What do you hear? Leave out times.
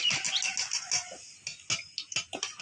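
Deep-fried semolina balls being lifted out of hot oil in a metal kadai with a wire-mesh skimmer: the oil sizzles while the metal skimmer and spatula scrape and clink against the pan.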